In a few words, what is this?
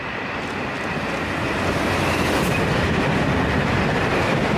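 train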